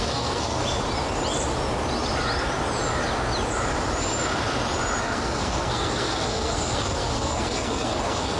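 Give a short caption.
Woodland birds calling in four bouts of quick repeated notes, harsh and crow-like, over a steady low background rumble.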